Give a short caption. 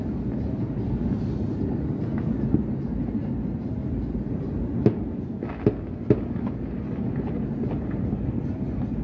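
Distant New Year fireworks and firecrackers across a city, scattered sharp pops over a continuous low rumble.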